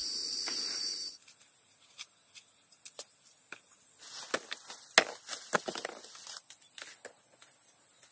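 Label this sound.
insects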